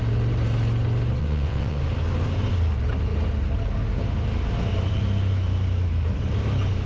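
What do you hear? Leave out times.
Side-by-side UTV engine running at low speed, a steady low drone that rises and falls slightly in pitch as the throttle changes.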